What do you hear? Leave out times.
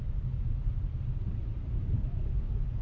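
Steady deep rumble of a car driving on a rain-soaked road, heard from inside the cabin, with rain on the windshield.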